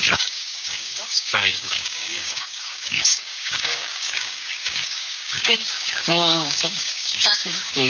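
Ghost box output from a MiniBox Plus FM radio sweep run through a Zero-Gain Stall device: continuous static hiss broken by brief, chopped fragments of voices from the scanning radio, the longest about six seconds in.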